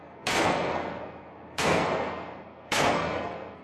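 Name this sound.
pistol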